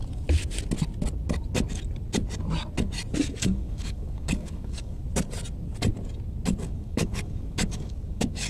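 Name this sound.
spade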